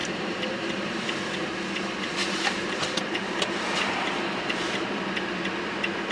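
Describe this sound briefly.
Steady road and tyre noise heard inside a car driving on a snowy road, with scattered sharp clicks and ticks throughout.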